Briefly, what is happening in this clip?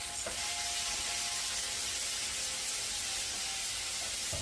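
Thin slices of pork belly sizzling steadily on a hot cast-iron grill pan, with a few sharp clicks of metal tongs against the pan as another slice is laid in.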